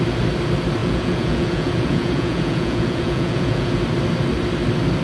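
Stulz commercial air-conditioning unit running with its compressor on: a steady mechanical hum under an even rush of fan air.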